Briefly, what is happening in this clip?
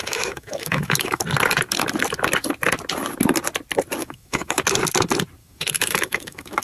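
Metal and plastic lipstick tubes being moved and set down by hand on a wooden tabletop: a run of irregular light clicks and taps, with the odd scrape of a case sliding over the wood.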